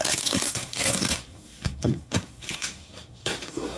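Plastic cello-pack wrapper of trading cards crinkling and crackling in the hands in irregular bursts, loudest in the first second and a half.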